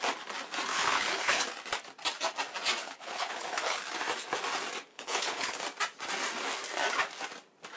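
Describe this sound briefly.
Latex twisting balloons rubbing and crinkling against each other and against the hands as a balloon figure's arms are bent and repositioned. The handling noise is dense and irregular.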